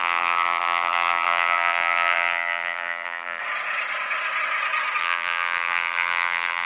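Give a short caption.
Digitally reproduced British Rail Class 08 shunter diesel engine (English Electric six-cylinder) running under power from a DCC sound decoder through a small model speaker, its note changing several times as the locomotive pulls away with its wagons, with some clattering and rattling.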